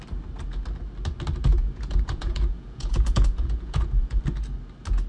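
Typing on a computer keyboard: runs of irregular key clicks with short pauses between them.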